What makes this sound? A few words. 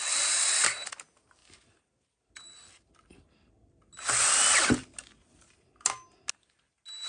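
power drill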